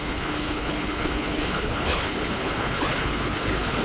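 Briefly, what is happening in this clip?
City street traffic noise.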